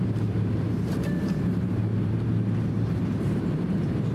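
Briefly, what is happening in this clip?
Steady cabin noise of a Boeing 767-300 taxiing, its jet engines near idle.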